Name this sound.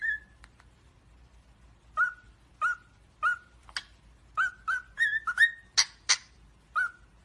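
birds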